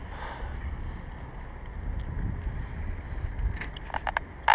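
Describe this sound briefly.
Wind rumbling on the microphone.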